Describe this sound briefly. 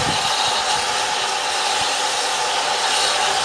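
Steady hiss of steam escaping from an LSWR M7 0-4-4 tank locomotive standing on a turntable.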